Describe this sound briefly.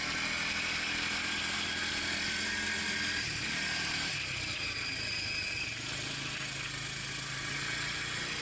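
Quad bike (ATV) engine running under way across sand, its pitch shifting several times with throttle and gear changes, over a steady hiss of wind noise.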